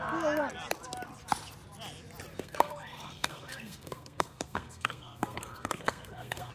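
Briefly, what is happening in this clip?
Pickleball paddles hitting a plastic pickleball: sharp, irregular pops repeated throughout, with voices of people talking.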